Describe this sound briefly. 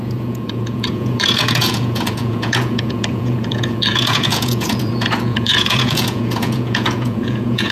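Dasani vending machine humming steadily.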